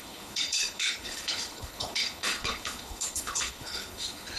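Metal serving utensil clinking against a metal pot and dishes as food is served: a quick, irregular run of sharp clinks.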